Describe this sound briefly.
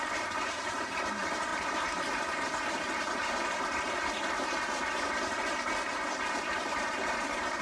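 Audience applauding.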